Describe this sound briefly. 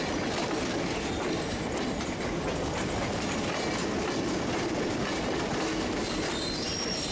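Passenger train passing close by: a steady rumble and clatter of coach wheels over the rails, with high-pitched wheel squeals.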